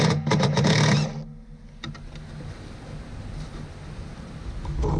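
DeWalt 20V cordless impact driver with a 10 mm socket running in two loud bursts with a short break between them, backing out a hood-latch bolt; it stops about one and a half seconds in. A low knock follows near the end.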